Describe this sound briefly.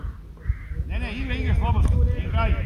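Indistinct voices calling out across an open football pitch, over a steady low rumble.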